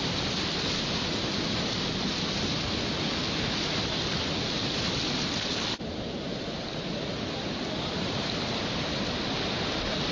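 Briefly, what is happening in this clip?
Whitewater rapids rushing and churning, heard at the water's surface from a kayak.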